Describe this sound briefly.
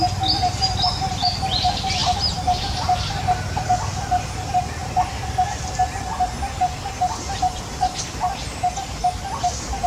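Outdoor wildlife calls.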